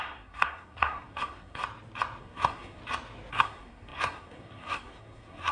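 Kitchen knife slicing ginger into thin strips on a wooden cutting board: a steady run of about a dozen knife strokes, roughly two a second, each a sharp knock of the blade on the wood, coming further apart near the end.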